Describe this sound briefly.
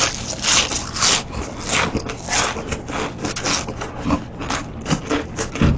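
A person chewing and lip-smacking close to the microphone, a quick, irregular run of wet mouth smacks and clicks.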